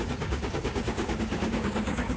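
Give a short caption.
LMS Black 5 steam locomotive 45407, a two-cylinder 4-6-0, working hard as it passes at speed.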